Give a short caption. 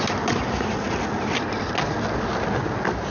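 Skateboard wheels rolling over rough concrete, with sharp clacks of the board popping and landing during flatground tricks.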